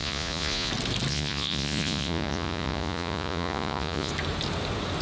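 Hot oil frying in a wok, sizzling, with sharp crackles through the first two seconds and softer frying after that, over a steady low background hum.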